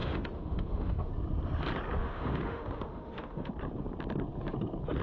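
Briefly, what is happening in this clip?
Mountain bike riding over leaf-covered forest singletrack: tyres rolling over leaves and roots, with frequent rattles and knocks from the bike, and wind rushing over the camera's microphone.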